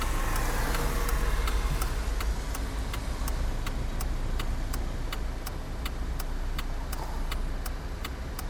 koeln, inside car at traffic light
sounds inside ford fiesta.
recorded june 20th, 2008.
project: "hasenbrot - a private sound diary"